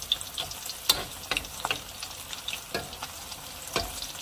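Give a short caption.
Shrimp egg foo young batter going into hot oil in a wok.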